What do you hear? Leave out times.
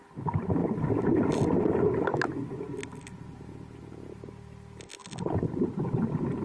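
Scuba-style diver breathing through a hookah-system regulator underwater.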